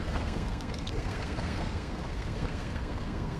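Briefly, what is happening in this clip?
Steady rush and rumble of water pouring through the open spillway gates, with wind buffeting the microphone.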